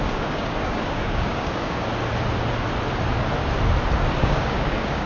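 Steady rush of a river in flood, with wind buffeting the microphone in low gusts. A faint low hum joins in about one and a half seconds in.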